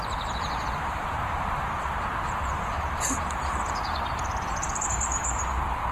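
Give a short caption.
Outdoor background: a steady rushing noise with a low rumble, and small birds chirping on and off in short high calls.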